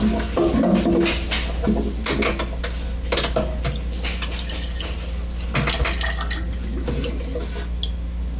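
Liquor pouring from a wall-mounted dispenser tap into a drinking glass, with a few short knocks of the glass and tap lever in the first seconds, over a steady low hum.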